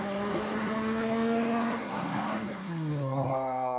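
Nissan Patrol's engine revving hard under load as the four-wheel drive claws up a loose sand hill, wheels spinning. The revs hold high for about two seconds, sag about halfway through, then climb again.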